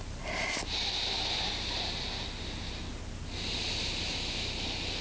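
A woman taking slow, deep breaths, quiet and airy: one long breath, a short pause just past the middle, then a second long breath. A faint click comes just before the first breath.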